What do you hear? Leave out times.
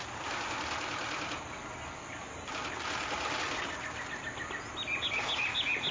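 A songbird singing.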